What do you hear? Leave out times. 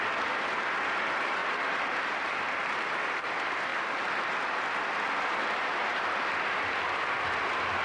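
Theatre audience applauding a ballet.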